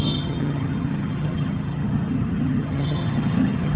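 Steady low rumble of passing road traffic, with two brief high-pitched squeaks, one near the start and one about three seconds in.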